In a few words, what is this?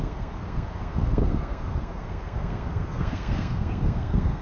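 wind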